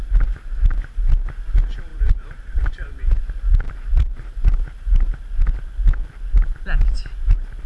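Walking footsteps on paving stones, about two steps a second, heard as low thuds through a body-worn camera that jolts with each step.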